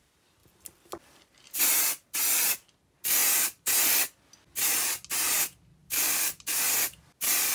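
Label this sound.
spray can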